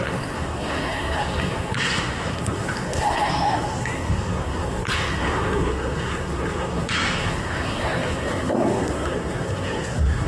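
Three sharp metallic clacks of steel pétanque boules striking, a few seconds apart, over a low murmur of distant voices.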